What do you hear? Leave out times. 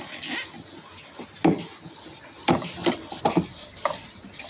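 Scattered clicks and light knocks of hand tools and small hose fittings on a diesel engine's injectors, as the fuel return hoses are worked loose.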